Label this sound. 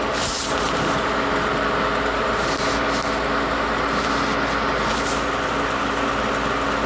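room tone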